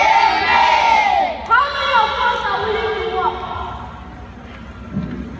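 Many children's voices shouting together in two loud stretches, each about a second and a half long, then dropping away to a quieter murmur near the end.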